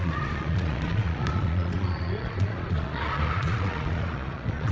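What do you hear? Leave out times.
Basketball bouncing on a hardwood gym floor during play, with repeated sharp knocks and short high squeaks of sneakers, all echoing in a large hall.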